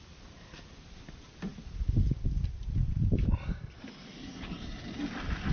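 Low thumps and rustling from hoses being handled. From about four seconds in, a steady rushing hiss as garden-hose water starts pushing backwards through a clogged heater core in a reverse flush.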